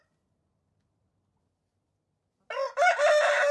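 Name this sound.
rooster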